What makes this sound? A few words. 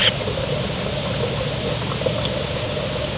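ambience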